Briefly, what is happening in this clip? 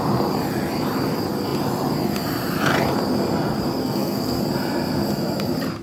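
Small handheld torch hissing steadily as its flame is passed over wet poured acrylic paint, popping surface bubbles and bringing up cells.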